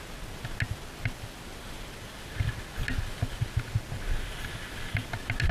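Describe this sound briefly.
Skis and poles running over snow through tree glades, heard as irregular clicks and knocks over a faint hiss.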